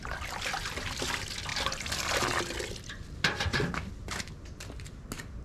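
Water splashing and pouring for about three seconds, followed by several sharp knocks and clicks.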